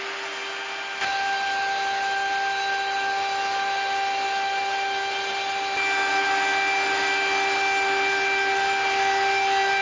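Electric plunge router running at speed and cutting a 6 mm rebate along the edge of a chipboard board, a steady high whine. It grows louder about a second in and again about five and a half seconds in.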